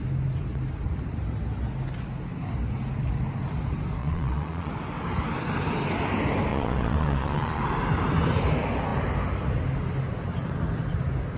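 Street traffic noise: a car passes by, its tyre and engine noise swelling about four and a half seconds in and fading a few seconds later, over a steady low rumble.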